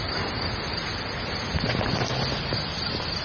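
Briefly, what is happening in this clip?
Steady high-pitched hiss of insects calling in the grass.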